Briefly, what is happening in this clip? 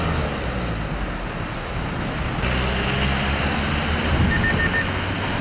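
Highway traffic.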